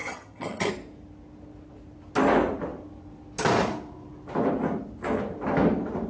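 Metal clanks and scrapes from a long steel tool worked against a car's fender sheet metal. There is a scraping start, two loud knocks about two and a half and three and a half seconds in, then a run of lighter clanks.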